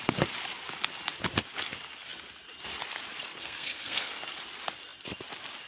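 Grass and dry stalks rustling and brushing as someone pushes through dense undergrowth on foot. There is a cluster of sharp crackles in the first two seconds and a few more later.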